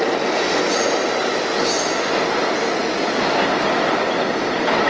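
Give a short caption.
R62A subway train pulling out of an underground station and running off into the tunnel: a steady, loud rumble of steel wheels on rail, with brief high wheel squeals several times.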